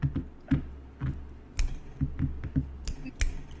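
Computer keyboard keys clicking in irregular short runs, several strokes a second, over a low steady hum.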